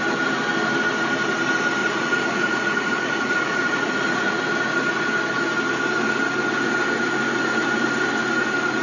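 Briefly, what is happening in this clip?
Homemade magnetic-vortex rig running steadily: an electric motor turns its copper flywheels through a V-belt, making a continuous mechanical whir with several held whining tones.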